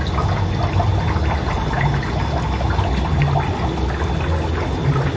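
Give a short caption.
Water trickling and splashing steadily from overhead inlet pipes into a row of glass guppy-breeding tanks, with many small drips and splashes over a low rumble.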